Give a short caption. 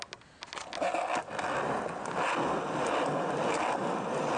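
Skateboard wheels rolling over rough asphalt.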